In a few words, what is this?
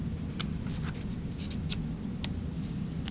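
book pages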